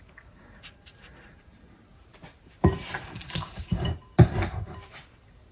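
A spoon scraping and knocking against a glass mixing bowl and an aluminum foil loaf pan as thick batter is scooped out. It is mostly quiet with faint ticks, then comes a cluster of knocks and scrapes about three seconds in and another about four and a half seconds in.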